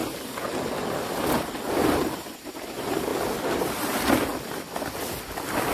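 Plastic tarpaulin rustling and crinkling as it is pulled over a stack of dry straw bundles, in uneven swells.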